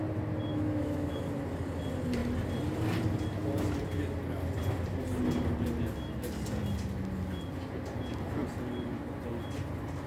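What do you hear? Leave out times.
Renault Citybus 12M city bus heard from the passenger saloon.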